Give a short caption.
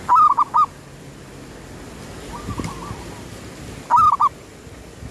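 Zebra dove (perkutut) calling.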